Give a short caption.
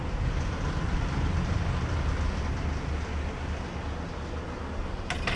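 Rubbish truck's diesel engine running steadily at a low rumble.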